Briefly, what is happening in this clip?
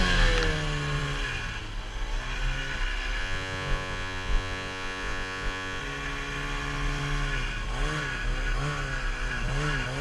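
Lynx Boondocker 800 snowmobile's two-stroke engine revving up and down under load while riding through deep powder.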